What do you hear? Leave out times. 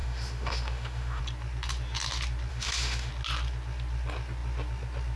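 Close-up crunching and chewing of chicharon (deep-fried pork rinds), in irregular crackly bites.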